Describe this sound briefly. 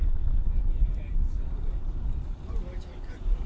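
Skyranger microlight taxiing, its engine running at a low idle under heavy wind rumble on the microphone.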